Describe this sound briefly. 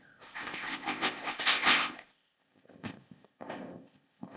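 Hand-work noises.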